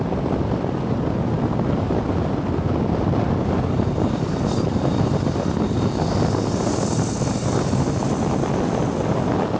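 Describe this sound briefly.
Car engine accelerating hard from a rolling start.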